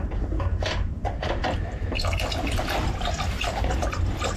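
Engine oil draining from a riding mower's crankcase through a cut-down plastic bottle spout and splashing into a metal drain pan. A few clicks and knocks come in the first two seconds, then the stream of oil runs steadily from about two seconds in.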